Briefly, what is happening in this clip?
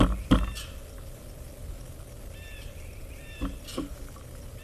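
Sharp knocks and thuds on a wooden platform feeder, coming in clusters, as a pileated woodpecker lands and pecks at the peanuts. Faint short chirps of small birds sound in the background.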